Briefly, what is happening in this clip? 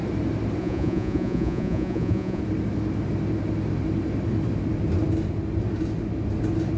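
Steady road noise heard inside a vehicle cabin as it drives along a wet highway.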